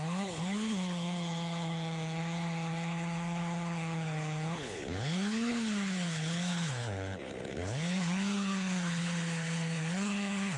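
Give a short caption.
Two-stroke chainsaw running at high revs, cutting hard maple. The engine note drops and picks up again several times as the throttle is eased off and squeezed.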